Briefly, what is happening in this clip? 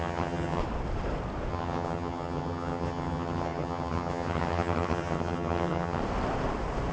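Steady wind noise on the microphone over waves and surf, with boat engines running underneath.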